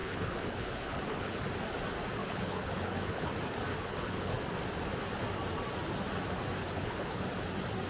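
Shallow rocky mountain stream rushing and splashing over boulders, a steady wash of water that drops off sharply near the end.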